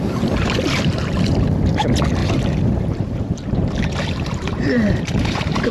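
Hooked redfish splashing at the water's surface beside the boat, with steady wind noise on the microphone.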